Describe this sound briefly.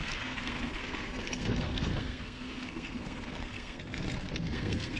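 Mountain bike riding along a dirt trail: continuous noise of the tyres rolling over the dirt, with wind rumbling on the microphone in gusts that swell several times.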